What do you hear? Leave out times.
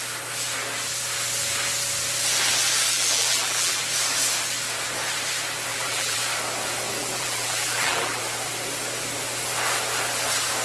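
Dog grooming blower dryer running steadily: a continuous rush of air from its hose nozzle over a low motor hum.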